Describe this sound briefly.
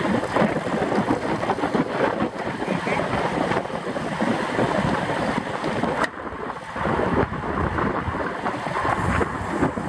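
Wind rushing over the microphone of a camera riding on a road bike at about 25 mph.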